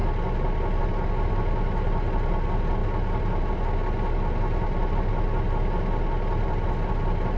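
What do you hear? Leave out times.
Mitsubishi Fuso Aero Bus KL-MS86MP diesel engine running steadily, heard from inside the coach, with an even hum whose pitch does not change.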